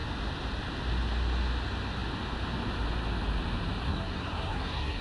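Steady rushing noise of road traffic driving through floodwater, tyres splashing and pushing wakes across the flooded road.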